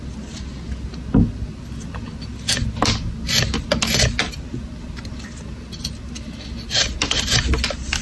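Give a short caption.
Small wooden parts and strips of wood being handled and set down on a paper-covered table: scattered sharp clicks, taps and short scrapes.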